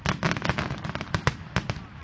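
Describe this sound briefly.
Aerial fireworks display.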